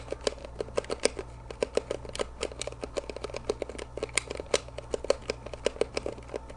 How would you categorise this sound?
Sound effects > Objects / House appliances